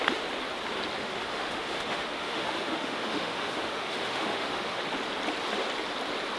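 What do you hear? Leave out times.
Steady rush of a fast-flowing river running over rocks.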